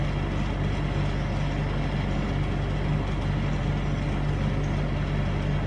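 Window air conditioner running with a steady low hum and an even whir of air.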